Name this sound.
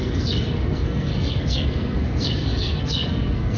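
bird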